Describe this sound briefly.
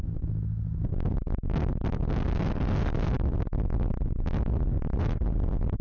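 Loud wind buffeting on a bicycle-mounted camera's microphone while riding along a road, mixed with passing road traffic.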